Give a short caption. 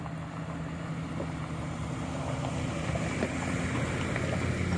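A heavy pickup truck towing a loaded trailer pulling up a steep gravel hill under load, its engine running steadily and getting louder as it approaches and passes close by.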